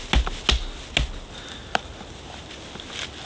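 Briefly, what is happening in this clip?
Wood being chopped or split with sharp, hard strikes: a quick run of about six blows.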